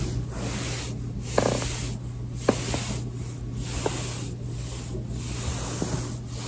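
Foam roller rolled back and forth under the hip and thigh on carpet: a soft rubbing swish that swells and fades with each pass, with a few light clicks, the sharpest about two and a half seconds in.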